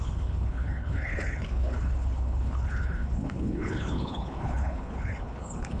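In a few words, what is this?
crow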